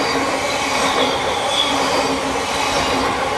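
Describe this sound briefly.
Thameslink Class 700 electric multiple unit approaching and passing along the platform.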